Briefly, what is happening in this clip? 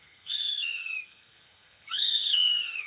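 Young northern goshawks calling on the nest: a faint short call.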